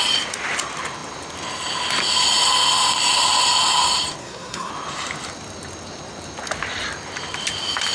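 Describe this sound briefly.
A sleeping man snoring loudly.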